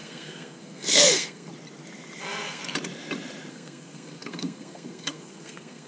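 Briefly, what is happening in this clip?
Steady low hum of a boat motor with faint water and boat noise.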